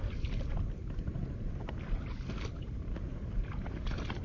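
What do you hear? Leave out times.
Small boat under way: a steady low motor-and-wind rumble, with frequent short slaps as the hull meets the water.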